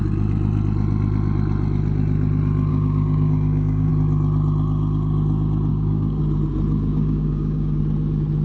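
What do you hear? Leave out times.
1997 Mitsubishi 3000GT VR-4's single-turbo 3.0-litre V6 idling steadily while it warms up.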